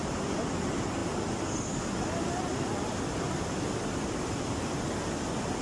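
Muddy flash-flood water rushing down a wadi channel: a steady, even rush.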